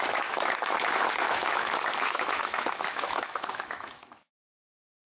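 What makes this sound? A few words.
applause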